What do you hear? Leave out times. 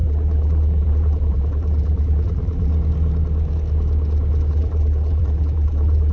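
Light aircraft's piston engine and propeller running steadily at low taxi power, heard from inside the cockpit.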